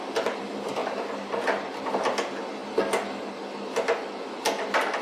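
Typing on an Epson QX-10 keyboard: a quick, uneven run of key clicks as a command is entered at the prompt.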